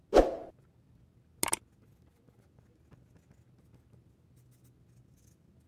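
A single dull knock about half a second in, then a quick sharp double click a little over a second later. After that, only faint scratching of a pencil making short strokes on paper.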